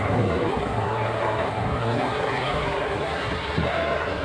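Speedboat outboard motor running steadily, its pitch wavering slightly, with wind buffeting the microphone.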